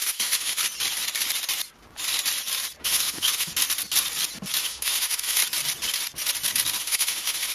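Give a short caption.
Electric tufting gun running in bursts with brief pauses between, punching yarn through the backing cloth on the frame.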